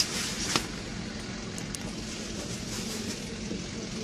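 Car cabin noise: a steady low hum and road noise, with a short hissing rustle about a quarter of a second in and a sharp click at the end.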